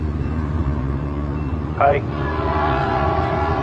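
A train horn blowing one long steady blast that starts about halfway through, over a low rumble, warning of a train approaching the crossing. A man shouts "hey" just before the horn begins.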